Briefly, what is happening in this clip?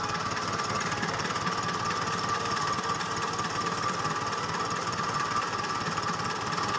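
Mahindra tractor's diesel engine idling steadily with the radiator cap off. A leaking head gasket is forcing compression into the radiator, which is why the tractor pushes water out of it.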